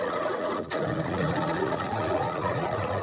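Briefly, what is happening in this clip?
Heavily distorted, effects-processed logo sound, a loud dense wash with no clear tune.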